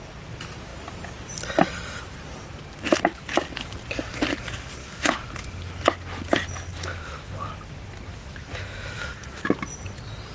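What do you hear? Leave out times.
Kitchen knife slicing cooked meat on a wooden cutting board: about ten sharp, irregular knocks as the blade strikes the board, with soft rustling between them.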